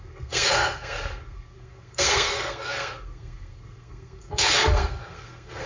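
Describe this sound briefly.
A man breathing hard during bodyweight dips.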